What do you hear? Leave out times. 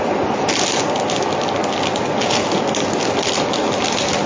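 Plastic packaging crinkling and rustling in irregular spells as a small jewellery packet is handled and opened, faint.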